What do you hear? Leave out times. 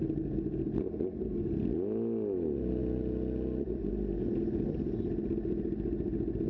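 Sport motorcycle engines running at low speed, heard close up from the bike's handlebar camera.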